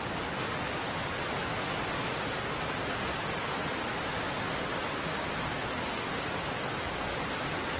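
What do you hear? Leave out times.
Heavy rain falling, a steady dense hiss that holds even throughout, with no thunder.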